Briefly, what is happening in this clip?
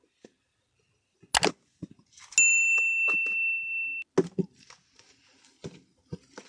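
Hand work on a wooden stingless-bee hive with a knife: two sharp knocks.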